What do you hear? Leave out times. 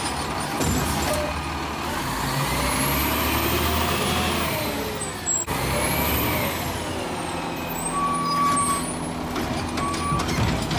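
Diesel engine of an Autocar ACX garbage truck revving up and down several times to drive the hydraulics of its McNeilus ZR automated arm as it grabs, lifts and dumps plastic wheeled carts. Sharp knocks and bangs from the carts being shaken into the hopper and set back down.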